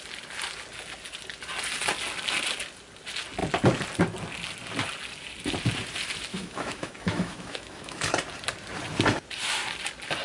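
Bubble wrap crinkling and rustling as it is folded and pressed by hand around a glass-fronted picture frame, with irregular sharper crackles.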